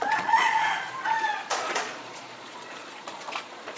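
A rooster crowing once, one call of about a second and a half that starts just after the beginning and falls slightly in pitch at the end. A short rough noise follows right after the crow.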